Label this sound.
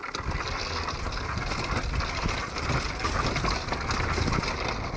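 dirt bike riding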